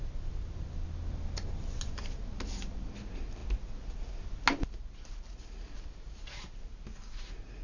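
Paper and craft supplies being handled on a tabletop: a few light clicks and taps and some paper rustling, the sharpest click about four and a half seconds in, over a low steady hum.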